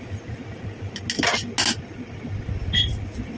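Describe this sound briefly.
A long metal cake knife knocking on a granite countertop.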